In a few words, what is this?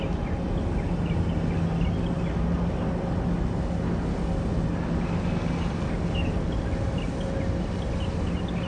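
ship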